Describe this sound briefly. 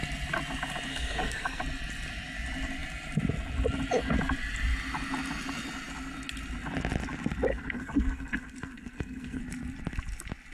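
Underwater ambience over a rocky seabed: a dense, irregular crackle of clicks over a steady low hum.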